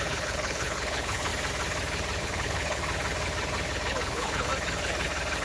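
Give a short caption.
An engine or motor running steadily with a low, fast throb.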